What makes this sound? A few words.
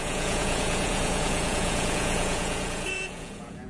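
tractor engine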